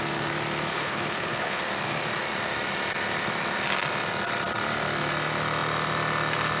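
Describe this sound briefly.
Small model horizontal mill steam engines running steadily, a continuous mechanical whir over a steady high hiss.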